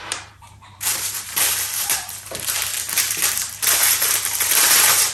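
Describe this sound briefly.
Packaging wrap rustled and crumpled by hand.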